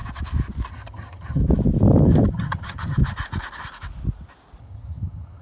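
Winter jacket sleeve rubbing close to the microphone as the arm reaches across, a loud muffled rub about one and a half seconds in, amid faint scratching.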